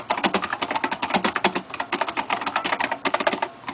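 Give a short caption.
IBM Model M buckling-spring keyboard (part 59G7980, made by Lexmark in 1993) being typed on quickly: a dense run of sharp clicks, one for each keystroke.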